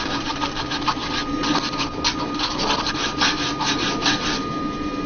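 Round chainsaw file rasping back and forth along a groove in a hard spring-steel punch clamped in a vise, at about three strokes a second. The strokes stop about four and a half seconds in.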